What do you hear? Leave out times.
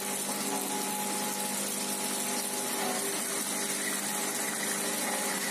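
Seed magnetic separator running with sunflower seeds.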